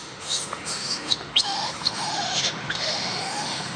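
Infant long-tailed macaque screaming while held by its mother: several short, piercing high-pitched squeals in the first second and a half, the first the loudest, then a lower, wavering cry.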